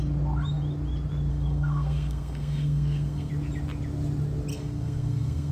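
Australian magpies warbling in scattered short, fluty phrases, over a steady low hum. Two sharp ticks come, one just after the start and one near the end.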